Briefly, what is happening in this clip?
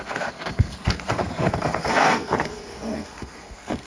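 Mountain bike rolling down rock and rooty dirt.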